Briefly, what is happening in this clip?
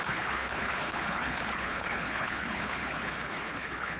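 A large concert-hall audience applauding, with many individual claps standing out from the dense noise. The applause slowly dies away.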